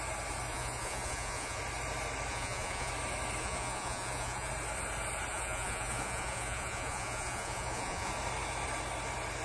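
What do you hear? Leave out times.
Handheld electric heat gun blowing steadily, drying freshly airbrushed matte finisher on the leather.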